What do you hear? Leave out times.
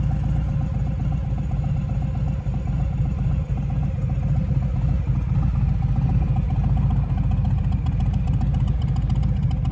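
Harley-Davidson Softail Sport Glide's Milwaukee-Eight 107 V-twin, breathing through a Cobra aftermarket exhaust, idling steadily just after starting.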